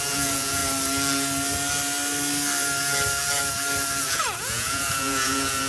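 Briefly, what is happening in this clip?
Random-orbital sander grinding a sanding disc over body filler on a car's steel quarter panel: a steady whine with hiss from the disc, stopped and restarted several times, the pitch falling each time it is released and spins down.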